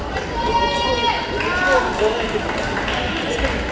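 Indistinct voices of people talking in a large sports hall.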